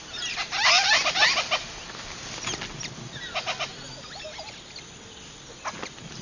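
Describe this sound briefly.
Montezuma oropendola calls.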